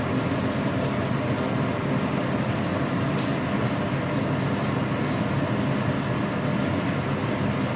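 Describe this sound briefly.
Steady, unbroken hum and rush of a lit gas stove burner, with a constant machine drone under it, while sugar syrup heats in a steel ladle over the flame.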